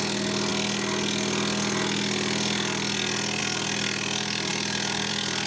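Variable-frequency tobacco cutting machine running steadily while it shreds tobacco: a constant motor hum with a fast, even chatter over it.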